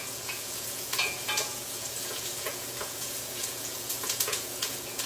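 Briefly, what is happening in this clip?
Onions sizzling in a frying pan while being stirred, the utensil clicking and scraping against the pan.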